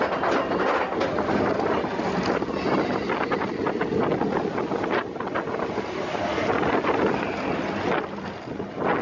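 Expedition Everest roller coaster train running along its track, its wheels clattering, with wind buffeting the microphone.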